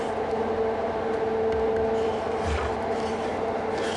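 Steady background hum with a fixed tone, and faint knocks and clicks as a small screwed-together wooden frame is turned over in the hands, the clearest a little under three seconds in.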